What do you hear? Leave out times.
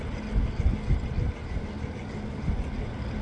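Wind buffeting the microphone in irregular low gusts over a steady outdoor rush, with a faint low steady hum underneath.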